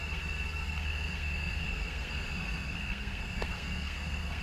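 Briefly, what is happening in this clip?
ATV engine running at a steady speed while being ridden along a road.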